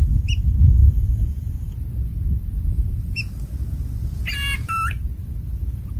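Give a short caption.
Fork-tailed drongos calling.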